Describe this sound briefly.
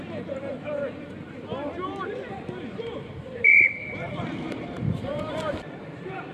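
Rugby referee's whistle.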